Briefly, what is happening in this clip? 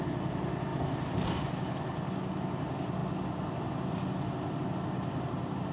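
Mercedes-Benz Citaro G C2 articulated city bus engine running steadily, an even low hum with no change in speed.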